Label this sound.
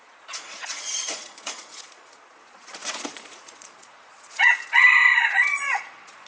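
rooster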